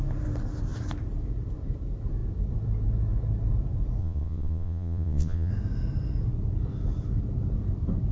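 Car engine and road rumble heard from inside the cabin at low speed, with a single sharp click about five seconds in.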